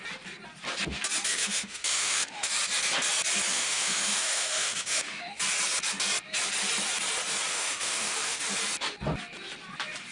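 Aerosol spray can hissing in several long bursts with brief breaks between them, spraying onto the back of a carpeted panel.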